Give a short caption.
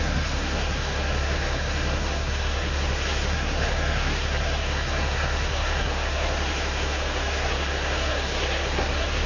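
Kubota compact tractor's diesel engine running steadily at idle while its LA534 front loader slowly moves a load on pallet forks.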